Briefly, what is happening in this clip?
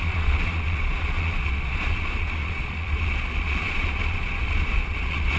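Steady rush of wind and tyre noise over a low rumble from a car driving along a paved road, picked up by a camera mounted on the outside of the car.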